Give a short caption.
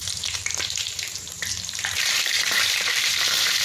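Whole mice frying in oil in a steel wok, a steady sizzle full of small crackles and pops.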